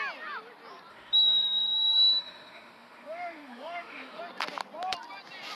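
A referee's whistle blown once: one shrill, steady high tone about a second long, rising slightly in pitch, which stops play. Scattered spectator voices can be heard around it, and there are two sharp clicks near the end.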